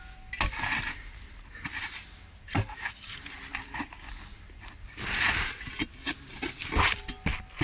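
Steel shovel blade chopping and scraping into dry, stony soil to cut through a tree root: three sharp strikes, the second about a second after the first and the third about two seconds later, then scraping and crunching of earth near the end.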